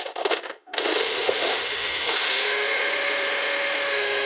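Lever of a toy M&M's slot-machine candy dispenser pulled with a quick run of clicks, then, about a second in, a loud steady whirring rattle as the reels spin and M&M's candies drop into the tray. Steady ringing tones join in partway through.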